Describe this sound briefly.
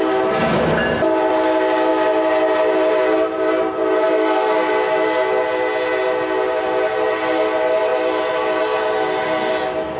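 Passenger diesel locomotive passing close by and sounding its multi-chime air horn.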